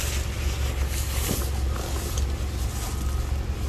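Steady low rumble inside a 2022 Ford F-150's cab, with a few faint knocks as the rear seat is handled.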